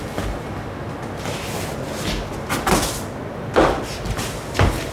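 A rolled exercise mat being flung open and unrolled onto a wooden floor: a swish, then a sharp slap as it lands about three-quarters of the way in, and a softer slap about a second later.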